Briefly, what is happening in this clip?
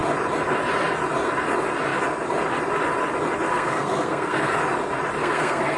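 Handheld propane torch burning with a steady hissing flame, played over graphite molds to preheat them and drive off any moisture before molten copper is poured.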